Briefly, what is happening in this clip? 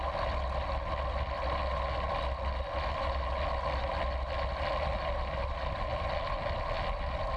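Wind rushing over the camera microphone and tyre noise on asphalt from a recumbent trike riding at speed.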